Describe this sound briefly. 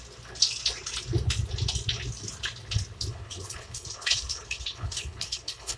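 Rain falling: faint, irregular patter of drops, with single drips ticking sharply here and there.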